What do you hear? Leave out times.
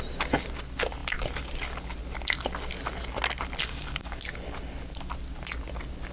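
Close-miked eating sounds: wet chewing and lip smacks of rice and mutton curry eaten by hand, with scattered sharp clicks and crunches as meat is bitten from a mutton bone. A steady low hum runs underneath.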